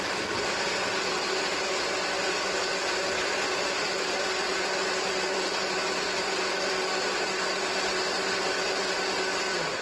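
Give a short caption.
Countertop blender running steadily at high speed, grinding Brazil nuts, dates and milk into a smoothie, with the nuts breaking down.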